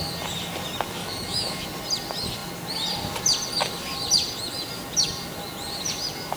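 Small birds chirping busily, many short high chirps overlapping one another, over a faint low background hum.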